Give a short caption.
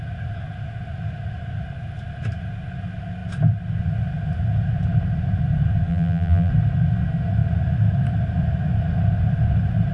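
Airbus A320 flight-deck noise in flight.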